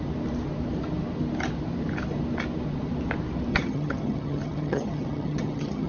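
Close-miked chewing, with scattered short wet mouth clicks and smacks.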